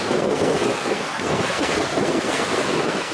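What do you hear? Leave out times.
Wind buffeting the microphone over the steady wash of small sea waves on a beach.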